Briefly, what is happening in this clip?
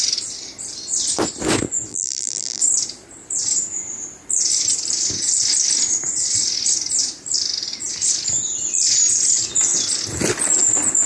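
Several songbirds singing in woodland: a dense, continuous chorus of high chirps and trills.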